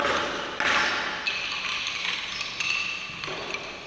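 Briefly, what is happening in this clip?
Sharp knocks echoing around a large hall.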